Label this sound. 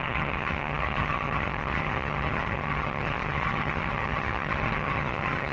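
machinery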